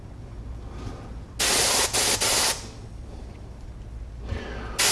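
Siphon-feed airbrush with its largest (number one) tip spraying acetone in short hissing bursts: three quick bursts a couple of seconds in, and another starting near the end.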